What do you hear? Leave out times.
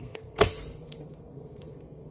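A string of sharp plastic clicks and snaps as the cover is pried off a Bird scooter battery pack.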